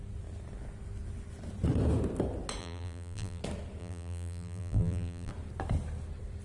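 Homemade steel tyre levers clinking and knocking against a motorcycle's chrome spoked rim as the tyre bead is pried off. There are several sharp clinks at uneven intervals, the loudest about one and a half seconds in.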